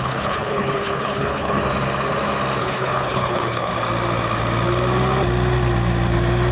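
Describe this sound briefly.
Kubota M6040 tractor's four-cylinder diesel engine running under load while hauling rice, growing louder and heavier as it comes closer, over a steady, slightly wavering hum.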